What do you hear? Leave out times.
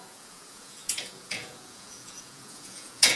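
Metal sliding bolt latch and wire cage door clinking and rattling as a cat paws at the latch. The sharp metallic clicks come irregularly.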